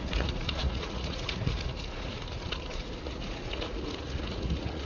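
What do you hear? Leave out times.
Wind noise on the microphone of a moving bicycle.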